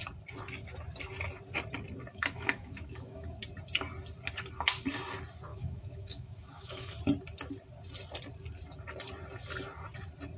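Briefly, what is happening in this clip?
A person eating pepperoni pizza close to the microphone: chewing and lip-smacking in short, irregular clicks over a low steady hum.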